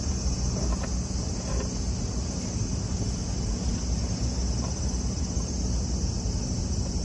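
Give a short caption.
Steady high-pitched chorus of insects chirping outdoors in summer, over a low steady rumble.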